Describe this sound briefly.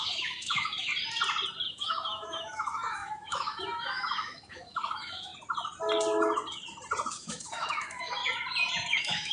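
A group of house crows calling over and over, harsh short calls in quick succession, mixed with higher chirping and trilling from other birds.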